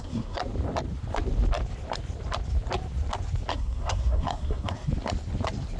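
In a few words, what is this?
horse hooves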